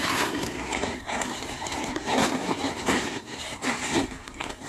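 Rustling and crinkling of a nylon plate carrier and dry leaves as hands work a soft armor panel out of the carrier, in irregular short bursts.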